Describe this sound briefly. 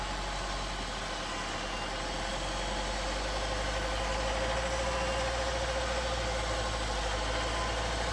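Pickup truck engine running while its front winch reels in the cable, dragging the truck and its off-road caravan forward because the mud-clogged tyres cannot get traction.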